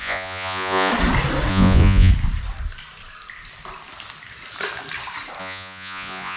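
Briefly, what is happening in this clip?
Water splashing and gurgling beside a canoe in several bursts, as from paddle strokes.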